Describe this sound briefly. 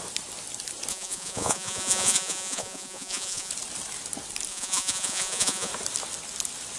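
Wood campfire crackling and hissing, full of small sharp snaps.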